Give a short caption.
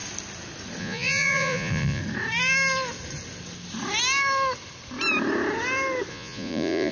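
Young kittens mewing.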